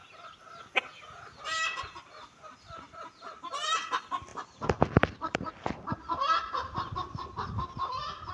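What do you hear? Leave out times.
Domestic fowl clucking in short, repeated calls.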